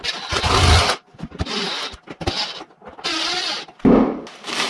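Cordless drill-driver running in a series of short bursts, driving the clamp screws that lock an in-ceiling speaker into the ceiling. A sharp knock about four seconds in.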